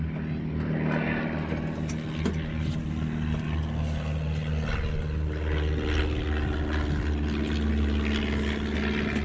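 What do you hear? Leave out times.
Harvard's Pratt & Whitney R-1340 Wasp nine-cylinder radial engine idling on the ground, a steady low-pitched run heard from the open cockpit.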